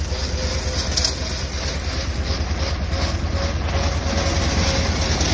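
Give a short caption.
Vladimirets T-25 tractor's two-cylinder air-cooled diesel engine running steadily, with a fast, even low beat.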